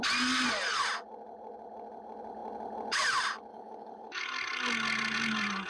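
Excavator machinery whirring in three bursts, about half a second in, around two and a half seconds in and for about two seconds near the end, over a steady hum.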